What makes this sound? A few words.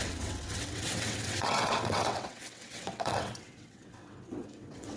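frying, bowl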